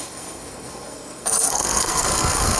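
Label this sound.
quadcopter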